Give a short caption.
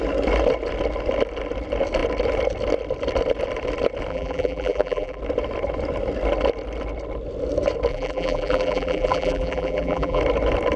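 Mountain bike running fast down a dirt trail: tyres rolling over dirt and the bike rattling over bumps, with a steady rumble of wind on the camera's microphone.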